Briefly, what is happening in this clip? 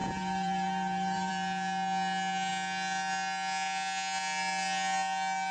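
Federal Signal Thunderbolt 1003 rotating civil defense siren sounding a loud, steady tone held at one pitch, its level swelling slightly as the horn turns.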